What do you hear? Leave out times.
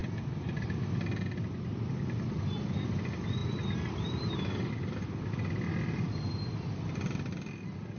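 Many idling motorcycles at a closed railway level crossing, with scattered horn toots and voices.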